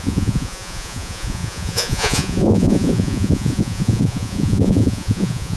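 Open flame of spilled priming petrol burning around a Borde petrol stove's burner as it preheats the vaporiser coil: an uneven, fluttering low rumble that swells and fades, with a brief hiss about one and a half seconds in.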